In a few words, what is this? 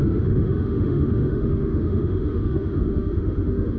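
motorcycle engine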